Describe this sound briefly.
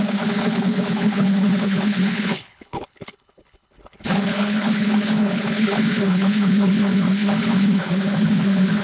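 Dual-action sander running steadily against a bare sheet-steel truck fender, sanding out file marks.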